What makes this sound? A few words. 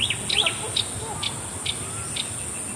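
bird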